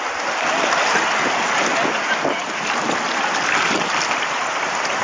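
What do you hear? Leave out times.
Flooded river water rushing and swirling in whirlpools and boils, with wind on the microphone.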